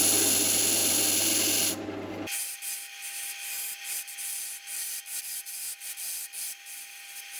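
Wood lathe running with a steady hum and hiss while a pencil marks the spinning firewood blank. About two and a half seconds in it changes to a turning tool cutting into the spinning wood: an irregular, quieter scratchy scraping over a thin steady whine.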